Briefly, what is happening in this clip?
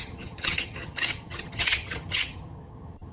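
Hand-twisted pepper mill grinding black pepper over a bowl of pasta.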